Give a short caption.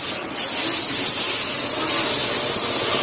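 Compressed-air spray gun with a gravity-feed metal cup spraying paint: a steady high hiss, broken by short breaks several times as the trigger is let off between passes.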